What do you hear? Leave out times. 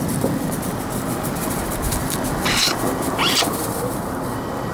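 Rustling and crackling in dry grass and leaves, many short irregular clicks over a faint steady hum.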